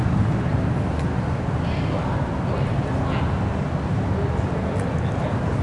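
Steady low room hum of a busy public hall, with faint, indistinct voices in the background.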